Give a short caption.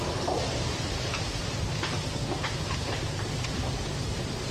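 Steady hiss and low hum of an old television recording, with scattered faint clicks and rustles.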